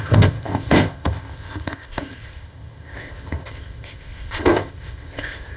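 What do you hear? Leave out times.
Rear door of a Winnebago Revel camper van being unlatched and swung open.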